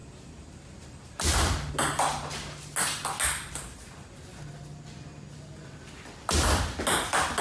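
Table tennis rallies: a celluloid ball clicking off rackets and the table. A first rally starts about a second in with a loud serve and runs for about two seconds at a few hits a second. A second rally starts near the end with another loud serve.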